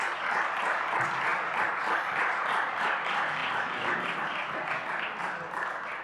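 Many people applauding together, a dense steady clapping that begins to die away near the end.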